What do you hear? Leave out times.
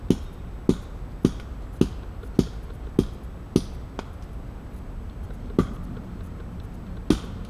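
Small axe chopping wood on a log.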